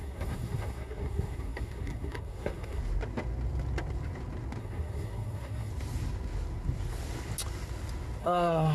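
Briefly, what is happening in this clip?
Steady low rumble of a car heard from inside the cabin.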